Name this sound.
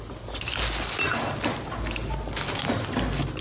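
eating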